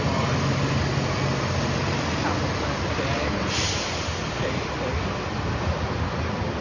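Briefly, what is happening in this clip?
New Flyer DE60LFR articulated diesel-electric hybrid bus running as it pulls away.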